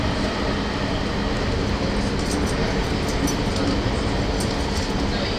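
Running noise of a JR E217-series electric train at speed, heard from inside a motor car: a steady rumble of wheels on rail with a faint hum, and a few light clicks around the middle.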